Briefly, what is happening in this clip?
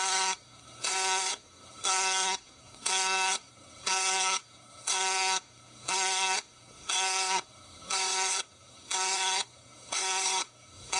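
Everlast 210EXT TIG welder's arc on aluminum sheet, run in pulse mode.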